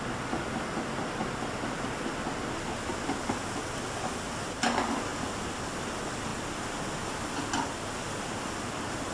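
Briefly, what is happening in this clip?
Food sizzling in frying pans on a gas range under a steady hiss, with occasional knocks and scrapes of utensils against the pans.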